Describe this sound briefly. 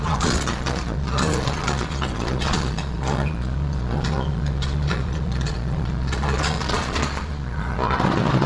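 Steel tie-down chains clinking and rattling in short irregular clanks as they are handled against the trailer deck, over a steady low hum.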